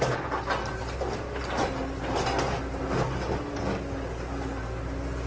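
Toy RC excavator's arm motors and plastic gearboxes whirring and ratcheting in clicky bursts during the first four seconds as the arm presses down on a toy truck, over a steady low hum.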